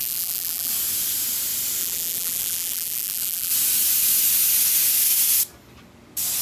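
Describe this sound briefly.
Airbrush spraying paint.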